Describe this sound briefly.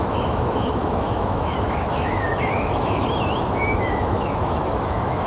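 Woodland ambience.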